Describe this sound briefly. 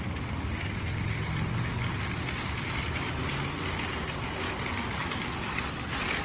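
Steady low rumble of a vehicle engine running nearby.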